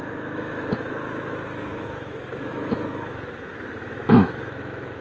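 Motorcycle engine running steadily at low speed while the bike rolls along, with faint ticks about one and three seconds in. About four and a half seconds in, a short voice-like sound falling in pitch is the loudest thing.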